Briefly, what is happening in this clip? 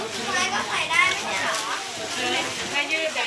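People talking in a busy street market, some in high voices, over a steady background hubbub of the crowd.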